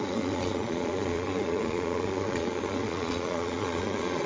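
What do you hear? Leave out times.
Tracked rice combine harvester running steadily, its engine hum pulsing evenly under a constant mechanical clatter from the working machine.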